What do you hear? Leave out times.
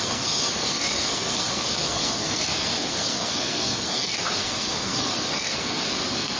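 Forest insect chorus: a steady high-pitched buzz.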